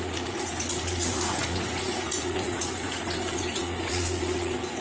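Thick mutton masala sizzling steadily in a metal kadai over a full gas flame, with a few faint scrapes and taps of a spatula stirring it.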